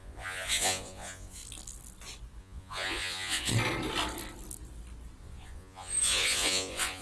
wasserorchester, plumps klavier
H2Orchester des Mobilen Musik Museums - Instrument Plumps Klavier - temporärer Standort - VW Autostadt
weitere Informationen unter